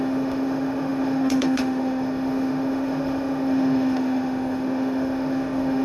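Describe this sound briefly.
Steady low electrical hum in a small room.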